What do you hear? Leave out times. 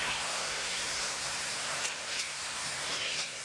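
Kärcher pressure washer running steadily, its water jet hissing against the sailboat's non-skid deck as it rinses off algae remover, under the steady hum of the washer's motor. The hiss swells and fades over and over as the lance sweeps back and forth across the surface.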